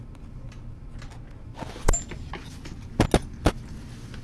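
Handling noise right at a clip-on lapel microphone as it is picked up and clipped back on: one sharp, loud knock about two seconds in, then three quick clicks.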